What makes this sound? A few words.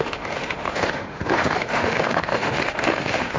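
wrapping paper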